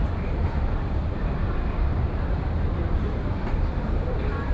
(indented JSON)
{
  "title": "Huangpu District, shanghai - walking in the Station",
  "date": "2013-11-23 16:26:00",
  "description": "From the station platform began to move toward the station exit, Binaural recording, Zoom H6+ Soundman OKM II",
  "latitude": "31.24",
  "longitude": "121.47",
  "altitude": "8",
  "timezone": "Asia/Shanghai"
}